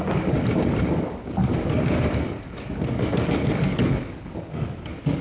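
A bundle of HDMI and RG6 coaxial cables being fed by hand down through a wall-box opening into a wall cavity with a shaking motion: irregular rustling and scraping of the cable jackets against the drywall edge, with scattered knocks.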